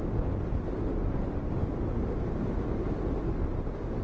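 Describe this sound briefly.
Steady wind rushing over the microphone of a motorcycle riding at speed, mixed with the engine and road noise of the 2024 KTM 390 Duke.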